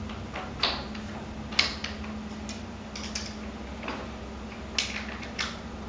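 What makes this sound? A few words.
torque wrench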